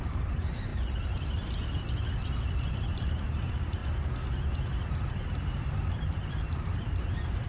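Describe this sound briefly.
Outdoor ambience.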